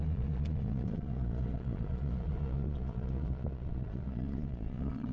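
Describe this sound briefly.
Car running, heard from inside the cabin as a steady low hum.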